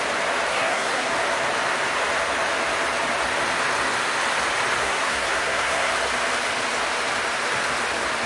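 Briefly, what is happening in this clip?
O scale model freight train running on metal track: a steady rushing rattle of wheels on the rails, with a faint steady motor whine.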